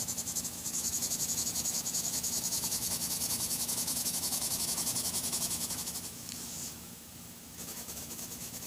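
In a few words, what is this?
colored pencil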